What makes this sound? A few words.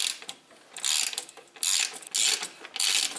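ratchet wrench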